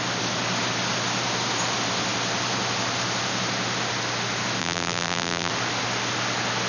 Civil Defense Tornado Sirens and Dogs Howl
Birds are chirping and a light breeze blows. Church bells can be faintly heard in the background. Then, starting with a low moan and rising to a high-wail, the civil defense (or tornado warning or air-raid or tsunami warning) sirens sound as the horn rotates and creates a doppler effect. The dogs in the neighborhood begin to howl and bark along. Sirens continue for several minutes until everything returns to normal.
air-raid, bark, civil-defense, defense, disaster, dog, emergency, howl, raid, signal, tornado, tsunami